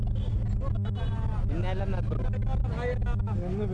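Motorcycle engine running at low speed with a steady low hum, under people's voices and crowd chatter.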